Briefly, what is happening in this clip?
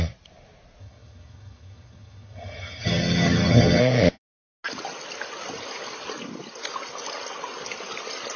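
Cat snoring.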